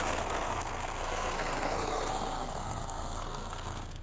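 A car tyre rolling over a pile of ring-shaped oat cereal on asphalt, crushing it into a dense crackling crunch that stops about four seconds in, over the car's low engine hum.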